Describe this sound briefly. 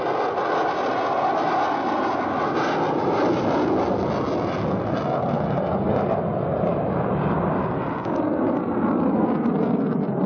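USAF F-16 fighter jet's engine noise as it flies a display pass, loud throughout.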